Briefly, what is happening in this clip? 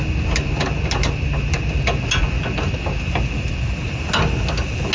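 Irregular light metallic clicks and taps of hand tools working a brake line fitting loose.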